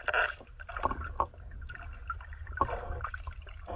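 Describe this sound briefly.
Underwater water noise picked up by a submerged action camera.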